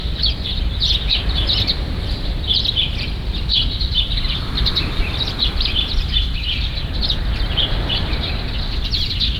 澎湖軍人公靈祠, Huxi Township - In the plaza
In the plaza, Birds singing, Sound of the waves, There mower noise nearby
Penghu County, Husi Township, 澎20鄉道, 21 October 2014